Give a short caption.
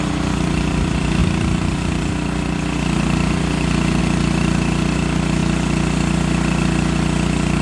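Portable band sawmill's small gas engine running steadily under load as the band blade is pushed through a log.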